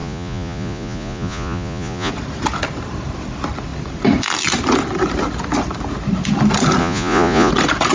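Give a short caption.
Plastic packing strap crinkling and rustling as it is handled and split in two.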